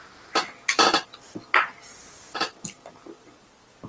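A handful of faint, short clicks and rustles, small handling noises picked up by a microphone, about six spread across the few seconds with silence between them.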